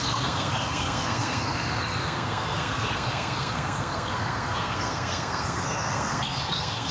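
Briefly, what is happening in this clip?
Outdoor birdsong: many small birds chirping and singing, over a steady background rush.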